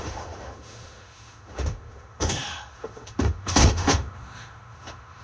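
A portable 12-volt fridge being pushed on its metal slide tray into a tight cabinet opening: scraping and sliding, then a run of knocks and thumps, the loudest about three and a half seconds in, as it bumps into place.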